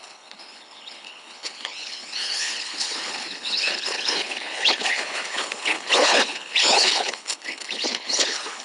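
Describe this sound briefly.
Arrma Voltage RC dune buggy's 3900 kV brushless motor driving through powdery snow.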